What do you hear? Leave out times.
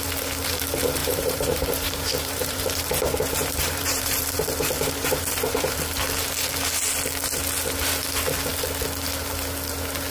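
Oil sizzling in a frying pan.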